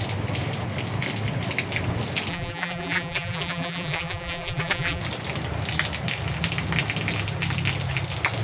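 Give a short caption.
Steady rain falling on a paved yard and garden plants: a dense, even patter of drops.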